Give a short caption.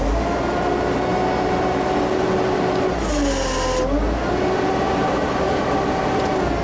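The JLG 80HX boom lift's engine running steadily, just after being started.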